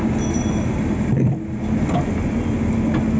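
Backhoe loader's diesel engine idling steadily, with two short low thumps, about a second in and near the end.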